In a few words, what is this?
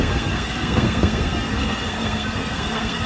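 steam locomotive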